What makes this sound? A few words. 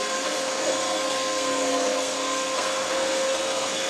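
meat grinder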